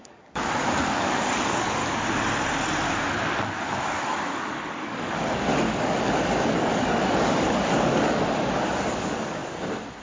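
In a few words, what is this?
car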